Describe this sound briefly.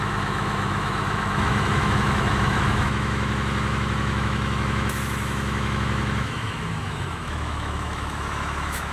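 Diesel engine of a 2001 Peterbilt 388 dump truck (10.3-litre) running just after start-up, mostly at idle, with its engine speed shifting up and down several times.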